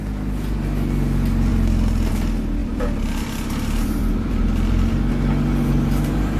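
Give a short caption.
Scania OmniCity N230UD double-decker bus's five-cylinder diesel engine heard from inside the upper deck while the bus is under way: a steady low drone that shifts in pitch a few times.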